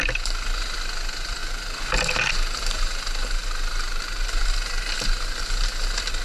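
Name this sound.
dirt bike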